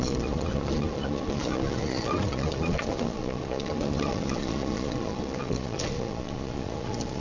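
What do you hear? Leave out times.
Truck driving on a rough dirt road, heard from inside the cab: engine and road noise with scattered rattles and ticks.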